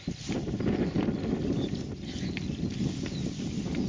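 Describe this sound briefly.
Wind buffeting an outdoor microphone.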